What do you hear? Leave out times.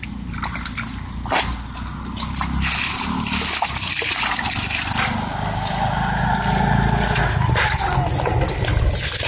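Muddy water sloshing and splashing as a child scoops and throws it out of a shallow pool by hand and with a steel bowl, bailing it down to get at the fish.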